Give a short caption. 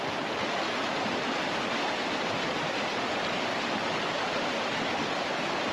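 Creek water rushing over rocks in shallow rapids, a steady, even rush.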